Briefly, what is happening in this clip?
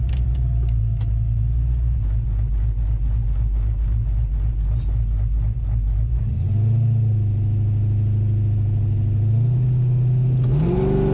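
Car engines at a drag strip, running with a steady low rumble.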